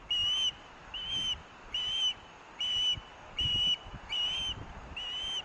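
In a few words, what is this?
osprey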